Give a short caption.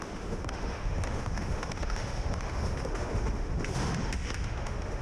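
Hockey play heard from a helmet-mounted camera: a steady rushing rumble of skating with frequent sharp clacks of sticks on the puck and rink surface.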